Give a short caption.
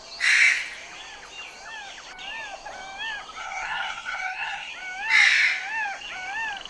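Crows cawing.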